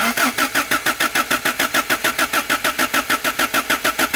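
Toyota 22RE 2.4-litre four-cylinder engine being cranked by the starter motor: an even chugging of about seven compression pulses a second without catching, which cuts off suddenly near the end. It is a hard start, which the owner suspects comes from a failing sensor (coolant temperature or MAF) or from water in the distributor cap.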